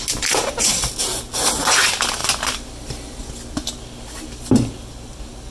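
Protective plastic film being peeled off an acrylic panel by hand, crackling and crinkling for the first few seconds, then quieter. A single sharp knock about four and a half seconds in, with a few light ticks as the panel is handled.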